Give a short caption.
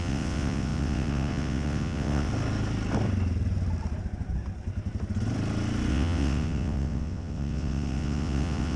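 Off-road vehicle engine running, rising and falling in pitch as it revs.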